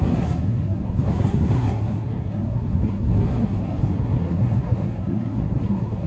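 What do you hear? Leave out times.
MAN D0834 four-cylinder inline diesel of a Volkswagen 17-230 OD bus running, a steady low drone.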